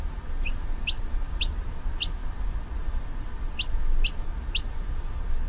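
A baby chick peeping: seven short, high, rising peeps, a run of four and then a run of three.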